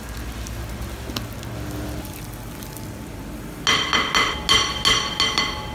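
A wire whisk tapped about seven times in quick succession against a glass mixing bowl, each clink ringing briefly, to knock thick chocolate brownie batter off the wires. Before that, faint stirring of the batter.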